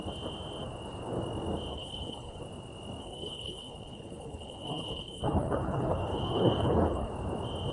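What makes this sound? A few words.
crickets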